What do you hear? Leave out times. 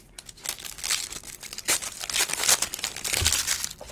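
Trading-card pack wrapper crinkling and tearing as a pack is opened.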